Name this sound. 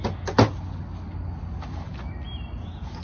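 knock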